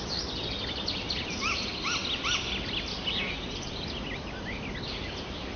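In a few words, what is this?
songbird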